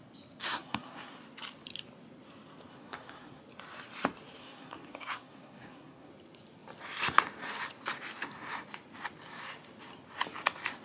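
Someone eating a granola and fruit bowl from a kraft paper bowl: scattered crunches, clicks and crackles, busiest about six and a half seconds in and again near the end.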